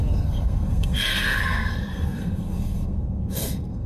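A woman breathes out long and audibly, like a sigh, about a second in, then gives a short sniff near the end, over the steady low rumble of a car interior.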